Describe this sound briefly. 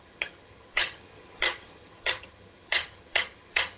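Metal spoon tapping.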